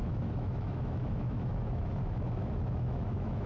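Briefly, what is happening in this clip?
Steady, loud, deep drone of a car's engine and tyres heard inside the moving car's cabin.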